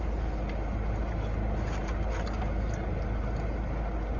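Chevrolet Cruze running at idle while parked, heard inside the cabin as a steady low hum, with a few faint clicks.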